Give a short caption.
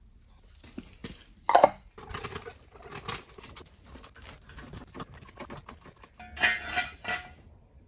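Metallic clicks, clanks and ratcheting from a car being raised on a trolley jack and a rear wheel being taken off.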